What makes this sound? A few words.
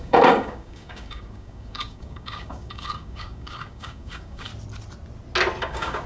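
wood lathe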